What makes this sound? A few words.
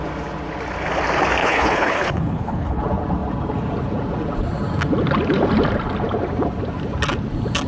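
boat on water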